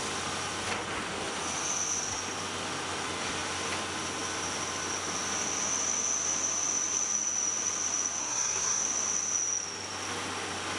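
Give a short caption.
Doosan DX225LCA crawler excavator working: its diesel engine and machinery run steadily under a constant high-pitched whine.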